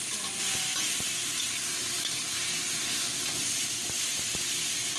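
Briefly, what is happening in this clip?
Shredded chicken and onions sizzling in hot oil in a wok, stirred with a spatula that scrapes and clicks against the pan.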